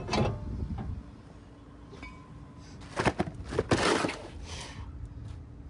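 Metal brake parts and tools clanking and clinking as they are handled, with a few sharp strikes and a louder cluster of clatter about three to four seconds in.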